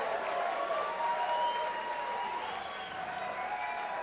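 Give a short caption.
Concert audience applauding and cheering, with shouting voices, fading down gradually.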